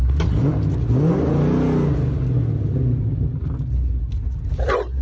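A car engine running with a steady low rumble, revved once about a second in, its pitch rising and then falling back. A short sharp sound comes near the end.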